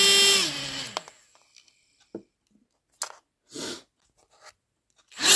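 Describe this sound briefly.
Small 9-volt battery-powered electric motor spinning the fan of a tiny 3D-printed turbofan model.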